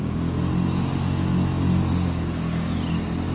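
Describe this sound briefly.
Lawn-Boy 10520 mower's two-stroke F-engine running steadily under load, cutting thick, damp grass.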